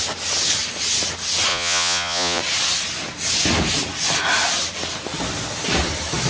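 Cloth duster wiping chalk off a chalkboard: repeated rubbing strokes, about two a second.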